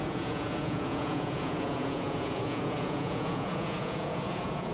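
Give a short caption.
Jet engines of a Lion Air Boeing 737 airliner on final approach, passing low overhead.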